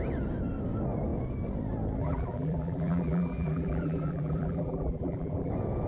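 Stark Varg electric motocross bike under way on a dirt track: its motor whine climbs in steps about two seconds in, then holds steady for a moment, over a heavy rush of wind and rumble from the ride.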